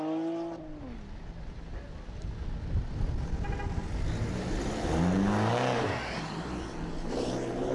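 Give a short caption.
BMW E92 coupés accelerating hard in several clips one after another: the engine note climbs with the revs and drops at each gear change or lift-off.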